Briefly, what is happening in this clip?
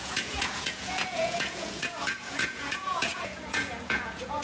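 Long metal spatula striking and scraping a large wok as noodles and bean sprouts are stir-fried over a gas flame.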